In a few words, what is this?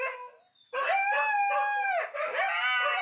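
dog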